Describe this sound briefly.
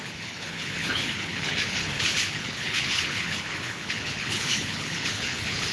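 Long freight train of open-top wagons passing close by: a steady rumble of wheels on rail with rapid clickety-clack and clatter as the wagons' wheels cross the rail joints.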